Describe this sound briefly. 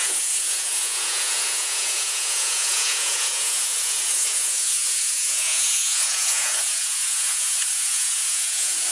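Monster steam cleaner jetting steam in a steady, continuous hiss as it is worked over bathroom floor tile and a plastic dog potty tray.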